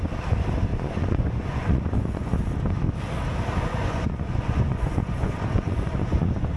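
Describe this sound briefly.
Wind buffeting the microphone of a GoPro carried on a racing bicycle at speed: a loud, steady low rumble.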